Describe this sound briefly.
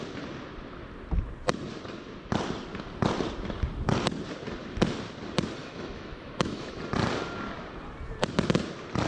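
Wolff 'Cruel Traction' fireworks battery firing shot after shot: a long run of sharp bangs from launches and bursting shells, closely spaced and without a break.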